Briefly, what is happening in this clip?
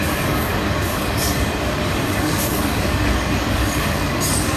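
Florida East Coast Railway freight cars rolling past with a steady rumble of steel wheels on rail.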